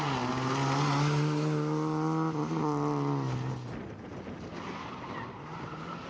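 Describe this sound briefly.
Small Fiat hatchback's engine revving hard under acceleration.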